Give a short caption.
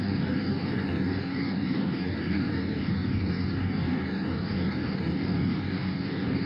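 Sumitomo SH300 hydraulic excavator's diesel engine running steadily while it digs, a continuous low drone.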